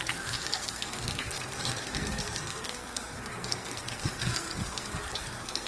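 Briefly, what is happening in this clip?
Washer fluid running and dripping out of the cracked, disconnected washer fluid reservoir, with small plastic clicks and taps from electrical connectors being handled.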